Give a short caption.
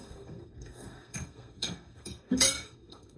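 Scattered clinks and knocks of cutlery and dishes, as at a meal.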